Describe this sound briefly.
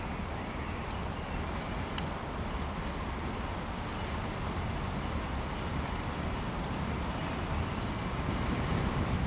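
2TE116 two-section diesel locomotive approaching at low speed: the steady low rumble of its 16-cylinder diesel engines, growing slowly louder.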